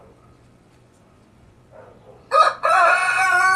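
Rooster crowing once, loud, starting about two and a half seconds in: a short first note, then one long call whose pitch sinks slightly toward the end.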